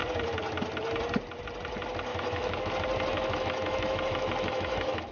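Singer electric sewing machine stitching at speed: rapid, even needle strokes over the steady hum of its motor, whose pitch dips slightly at times. A single sharp click comes about one and a half seconds in, and the machine stops near the end.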